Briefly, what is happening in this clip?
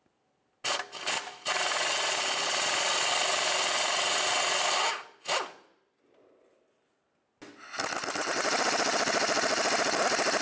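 Power tool driving a socket on an extension to loosen rusty 12 mm exhaust flange nuts.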